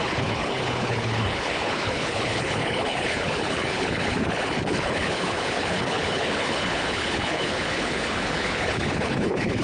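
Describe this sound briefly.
Pickup truck driving through deep floodwater: water washing and sloshing against the body in a steady rush, with a low engine hum at times.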